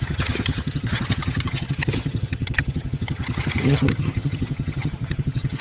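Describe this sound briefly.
A small engine idling steadily with a fast, even pulse, with occasional crackles of dry leaves being handled.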